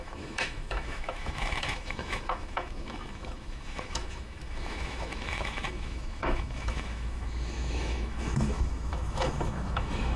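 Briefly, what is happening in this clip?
Scattered light clicks and taps of small metal parts being handled, with a few sharper clicks spread through, as a metal suspension arm and its fixings are fitted to a scale model tank hull; soft rustling between them.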